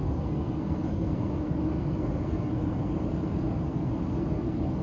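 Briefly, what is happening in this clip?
Steady in-flight cabin noise of a Boeing 737-700, heard from a window seat beside the wing: the rush of airflow and the low hum of its CFM56-7B turbofan engines, with a faint steady whine above them.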